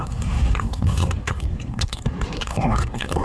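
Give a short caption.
Close-miked gum chewing: rapid wet clicks and smacks of the mouth.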